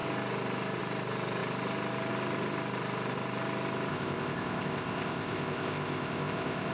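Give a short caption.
John Deere 325 lawn tractor's V-twin engine running steadily just after a first start, fed from a gas can through a hose.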